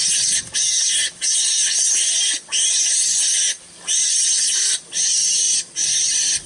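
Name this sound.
animal call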